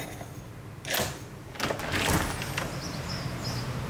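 A front door being unlocked and opened: one sharp click of the lock about a second in, then quieter handle and door sounds as it swings open.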